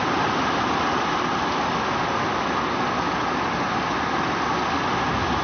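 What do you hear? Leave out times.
Heavy rain pouring down in a steady, loud downpour.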